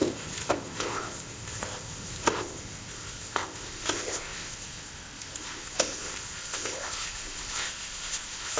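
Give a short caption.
Chicken and kangkong (water spinach) sizzling in a non-stick wok while a wooden spatula stirs and scrapes through them, with irregular light knocks of the spatula against the pan over a steady hiss.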